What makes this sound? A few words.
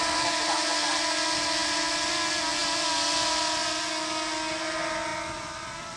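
drone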